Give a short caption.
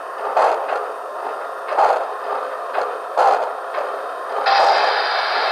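DCC sound decoder of a Broadway Limited HO-scale Santa Fe 4-6-4 Northern model, played through the model's small speakers with no bass.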